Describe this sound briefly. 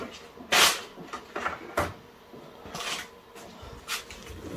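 Clear plastic packaging crinkling and rustling in short bursts as it is handled, with a few sharp clicks.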